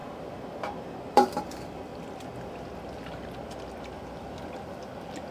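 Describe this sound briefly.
Water splashing and sloshing as coriander, green chillies, ginger and garlic are washed by hand in a vessel, with a few clinks against the vessel.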